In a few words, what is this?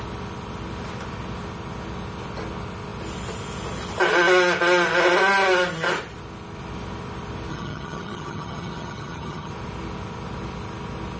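air body saw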